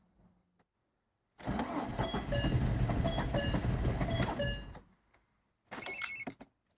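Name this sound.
car starter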